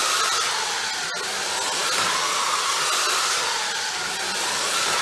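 Scalextric slot car from the Mini Mayhem set (a Mini Cooper) running round the track: a steady whirring electric-motor whine that swells and fades as the car laps, with a brief cut-out about a second in.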